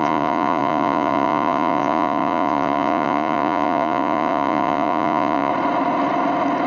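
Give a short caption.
Motorcycle engine running at a steady cruise, heard from the rider's seat over a constant rush of wind and road noise.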